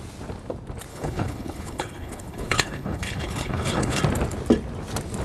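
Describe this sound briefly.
Rustling and small clicks and knocks of a person shifting about and handling things inside a tent, over a steady low rumble.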